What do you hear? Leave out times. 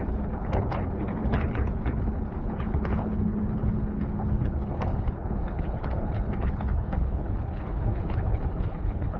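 Vehicle driving along a wet road: a steady rush of wind and tyre noise with a low, even engine hum, and scattered sharp ticks throughout.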